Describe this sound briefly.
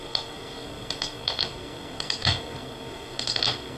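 Irregular sharp clicks of a computer mouse button and keyboard key, about a dozen, some in quick pairs.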